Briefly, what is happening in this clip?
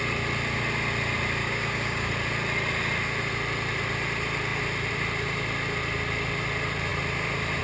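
SD1 Minisport light aircraft's engine and propeller running at a steady, unchanging drone in flight.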